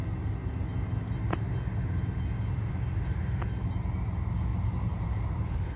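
Low, steady rumble of an approaching freight train led by a Union Pacific diesel locomotive, with two sharp clicks.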